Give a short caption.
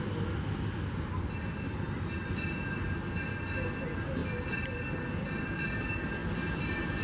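Disneyland Railroad's C.K. Holliday #1, a narrow-gauge steam locomotive, rumbles slowly into a station pulling passenger cars.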